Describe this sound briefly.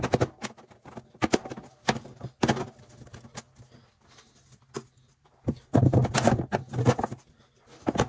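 Rubber mallet tapping luxury vinyl plank flooring to knock the planks into place, a series of irregular knocks, with a plank being handled and set down in between.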